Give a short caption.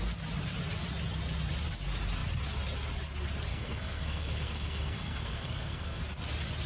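A bird calling over and over in the forest.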